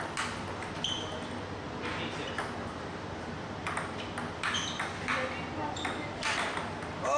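Table-tennis rally: the ball clicks back and forth off the paddles and table about ten times at an uneven pace, a few hits with a short high ring. Near the end a man shouts.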